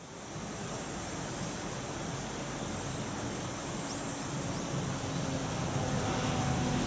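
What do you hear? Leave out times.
JR East E129 series electric train approaching, over a steady rushing background noise.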